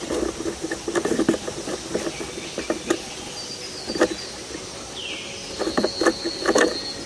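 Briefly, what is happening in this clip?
Fingers scratching and pressing damp potting soil in a plastic dish: soft, scattered rustles and light clicks.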